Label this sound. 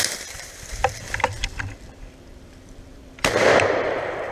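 shotgun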